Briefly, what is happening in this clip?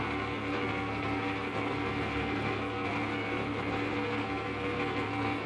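Semi truck's Caterpillar diesel engine idling steadily, which the owner puts down to bad injectors.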